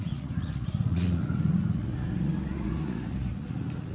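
Low, rippling engine rumble of a passing motor vehicle, swelling about a second in and easing near the end, louder than the scissors. Under it, large tailoring scissors cut through cotton fabric, with one crisp snip about a second in.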